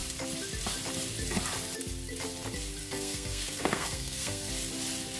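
Sliced onions sizzling as they fry in oil in a nonstick pan, stirred and scraped with a wooden spoon that knocks against the pan now and then.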